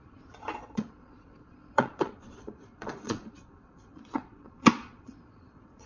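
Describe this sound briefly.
Scattered clicks and knocks of a Thermomix TM5 mixing-bowl lid being set on and locked onto the stainless-steel bowl, hard plastic against metal.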